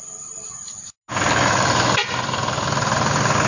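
After a cut, a New Holland T610S tractor's diesel engine running steadily with a constant low drone. There is a brief sharp sound about one and a half seconds in.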